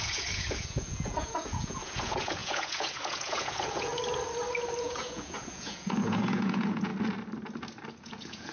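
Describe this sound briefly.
Rural ambience with chickens clucking and a rooster crowing, over a steady high-pitched shrill.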